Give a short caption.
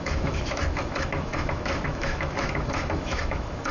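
Mounting screws of a CPU cooler bracket being turned down by hand with a screwdriver: a run of small, irregular metal clicks and ticks as the screws are tightened a few turns at a time.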